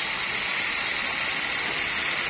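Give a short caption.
Band sawmill running steadily, its band blade sawing through a teak log, with an even high whine over the machine noise.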